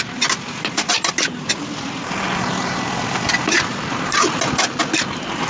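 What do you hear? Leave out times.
Metal ladle scraping and clinking against a metal wok as shrimp and shredded green papaya are stir-fried: bunches of quick sharp scrapes with short pauses between them.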